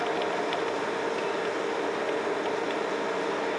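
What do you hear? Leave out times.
Engine lathe running under power feed, its carbide tool taking a turning cut along a spinning metal shaft held between centres: a steady machine hum with a constant tone.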